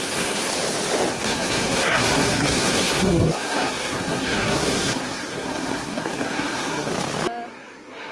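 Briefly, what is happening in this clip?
Wind rushing over the camera microphone, with skis hissing through snow during a downhill run.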